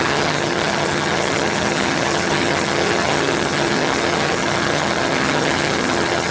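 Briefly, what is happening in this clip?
Whites ride-on lawn mower's engine running at a steady, unchanging speed as the mower drives over grass.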